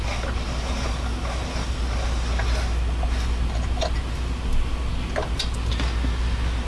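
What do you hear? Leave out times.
Small metal clicks and taps of screws, an Allen key and fittings being handled and turned on an aluminum radiator shroud as Allen-head screws are threaded into rubber grommets.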